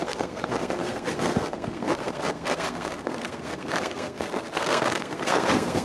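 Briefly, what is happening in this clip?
Wind and rustling noise on a handheld phone's microphone as it is carried along, with scattered short knocks.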